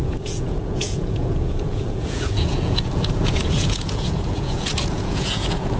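Road and engine noise inside a moving car's cabin, a steady low rumble, with a couple of brief rustles about half a second and a second in.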